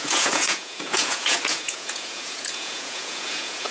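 Small craft scissors handled and opened: a few sharp clicks and light rustles in the first two seconds, then quiet room tone.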